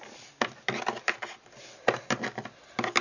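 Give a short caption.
Small plastic Littlest Pet Shop figurines clacking against each other and tapped on a wooden surface in a mock fight: irregular light clicks and knocks.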